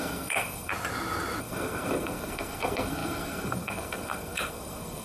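A plastic tube being handled and slid onto a freshly turned metal spigot held in a lathe chuck: a handful of faint, scattered clicks and taps. The sharpest comes about half a second in.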